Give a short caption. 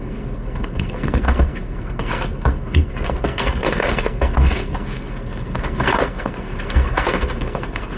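Panini Prizm Basketball retail box of trading cards, a cardboard box, being handled and opened by hand.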